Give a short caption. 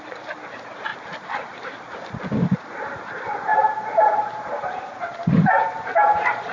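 A dog barking in repeated short bouts.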